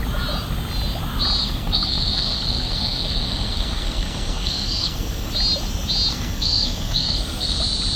tokyo, kiyosumishirakawa garden, cicades
at a small traditionel japanese fountain, an evening closing anouncement some muzak and the sensational strong cicades in the nearby trees
international city scapes - social ambiences and topographic field recordings